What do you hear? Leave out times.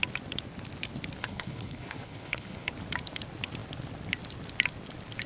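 Tempura-battered ostrich heart deep-frying in hot oil in a cast-iron skillet.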